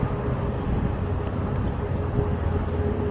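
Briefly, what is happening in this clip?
Road traffic on a busy city street.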